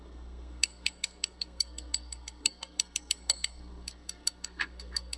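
Metal spoon tapping on the hard caramelized sugar crust of a crème brûlée. It gives a quick, irregular run of crisp, sharp clicks that starts about half a second in.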